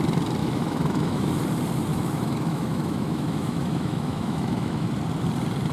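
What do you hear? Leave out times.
Engines of outrigger fishing boats running steadily, mixed with the wash of heavy surf.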